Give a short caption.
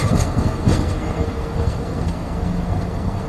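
Vintage tram and its trailer passing close by on curved street track.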